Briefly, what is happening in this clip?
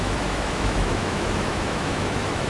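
Audio of an analog FPV video link from a Walkera F210 quadcopter. A buzzing hum from the motors sits over loud receiver hiss and steps in pitch with the throttle.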